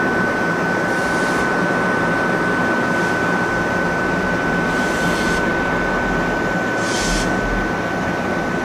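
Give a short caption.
Ichibata Electric Railway 2100-series electric train standing at the platform with its rooftop air conditioners and on-board equipment running: a steady hum and noise under one constant high whine.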